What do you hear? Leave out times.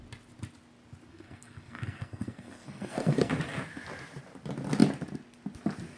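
Kittens play-fighting over a small toy on a tiled floor.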